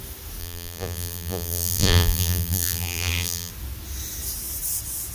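Handling sounds of paper on a wooden table: a few faint taps and a soft rub, with one sharper knock about two seconds in.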